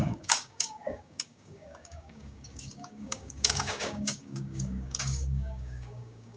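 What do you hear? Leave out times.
Irregular clicks, taps and rattles of a Wadsworth single-pole circuit breaker and its stiff wires being handled and pushed into place in an old breaker panel.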